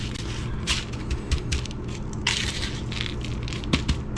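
Fingers pressing and rubbing a raw jack crevalle fillet into coarse, granular steak seasoning on a foam plate: gritty crunching and scraping in a few irregular bursts.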